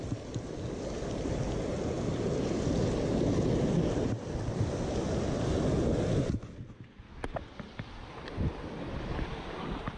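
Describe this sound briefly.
Sea surf washing and breaking over shoreline rocks, with wind buffeting the microphone.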